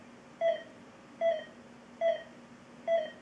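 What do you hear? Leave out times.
Two Philips IntelliVue X2 (M3002A) patient monitors sounding their SpO2 pulse tones: short mid-pitched beeps, one per heartbeat, at a pulse of about 80 a minute, repeating in a steady rhythm.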